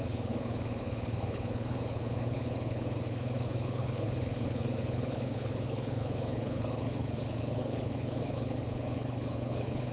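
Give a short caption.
Honda Rancher 420 ATV's single-cylinder four-stroke engine running steadily while riding along a dirt trail, heard from on board.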